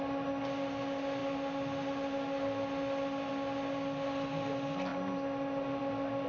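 Steady electrical hum of several fixed tones from the Motoman SV3 robot arm's machinery while it moves. A hiss starts sharply about half a second in and stops about four seconds later.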